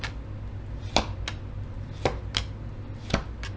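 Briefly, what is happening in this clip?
Tarot cards being shuffled by hand.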